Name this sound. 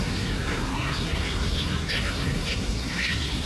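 animal calls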